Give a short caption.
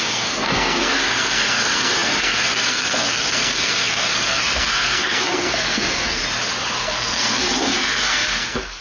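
Garden hose spray wand spraying water onto flower-bed plants.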